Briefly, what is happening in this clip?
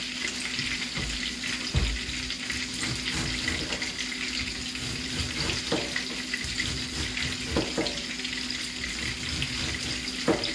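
Coconut-crusted fish fillets frying in oil in a skillet, a steady sizzle.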